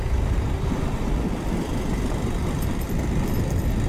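Motorcycle in motion: its engine running and wind rushing over the bike-mounted microphone make a loud, steady rumble.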